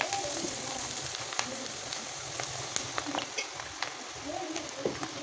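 Cabbage pakoda batter dropped by hand into hot oil and deep-frying, the oil sizzling steadily with scattered crackles and pops.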